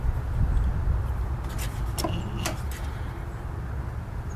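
A few light clicks and knocks from handling a MIG welder's torch, cables and controls, over a low steady rumble.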